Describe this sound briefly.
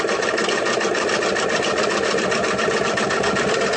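Vintage Baby Lock Companion 722 sewing machine running steadily as it stitches fabric.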